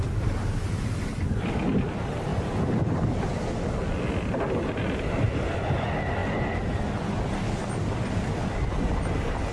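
Gale-force storm wind and heavy seas around a sailing ship: a steady loud rush of wind buffeting the microphone, with waves breaking and spray washing over the deck.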